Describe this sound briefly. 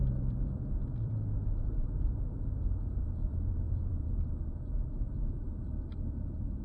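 BMW M240i's turbocharged inline-six engine and tyre noise heard from inside the cabin.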